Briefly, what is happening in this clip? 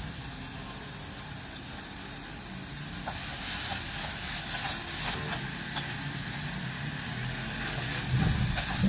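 Construction machinery engine running steadily.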